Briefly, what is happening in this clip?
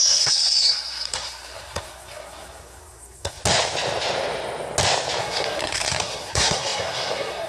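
Brothers 'Bling-Bling' 36-shot, 500 g fireworks cake firing its full display.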